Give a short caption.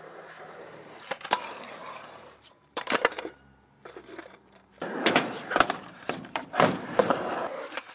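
Skateboard wheels rolling on concrete, broken by a string of sharp clacks as the board pops off the ground and lands.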